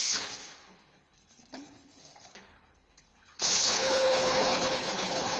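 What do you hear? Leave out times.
Adhesive tape slitting machine running in three cutting cycles: loud steady hissing as the spindle turns the tape log against the rotary knives, each cycle opening with a brief steady tone.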